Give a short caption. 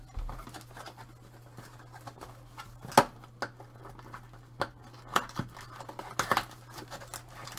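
Hands opening a cardboard trading-card box and handling foil card packs: scattered rustling, crinkling and tearing of cardboard and foil wrappers, with a few sharper clicks.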